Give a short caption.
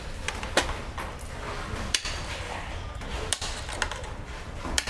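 Irregular clicks, knocks and rustles of plastic and wire as circuit breakers and their cables are pushed and seated into a wall-mounted distribution board box, with a screwdriver worked among the wires.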